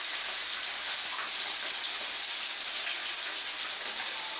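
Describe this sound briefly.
Pieces of gar fish frying in a pan of hot oil: a steady sizzle with scattered pops and crackles.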